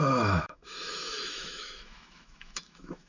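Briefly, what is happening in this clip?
A man's groans, falling in pitch, and heavy hissing breaths and gasps as he reels from the burn of extremely hot sauce: three groans.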